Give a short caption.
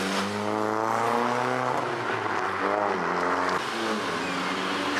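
Volkswagen Vento with a loud modified exhaust, its engine revving as the car is driven past.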